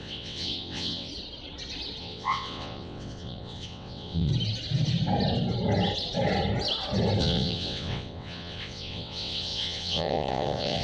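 Small birds chirping continuously in quick, high-pitched bursts. A louder, lower muffled sound comes in about halfway through and again near the end.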